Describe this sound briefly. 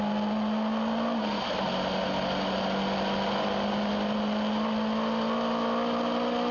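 Caterham R400's four-cylinder engine running hard on track, heard from the cockpit. Its pitch climbs slowly through each gear and drops or jumps at gear changes several times.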